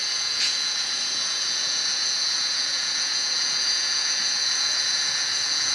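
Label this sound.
model locomotive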